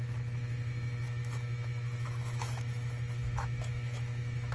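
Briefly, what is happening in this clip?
Steady low electrical hum, with scattered light clicks and rustles of the headset's packaging being handled.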